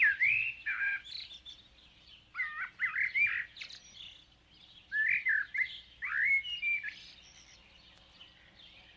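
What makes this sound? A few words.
bird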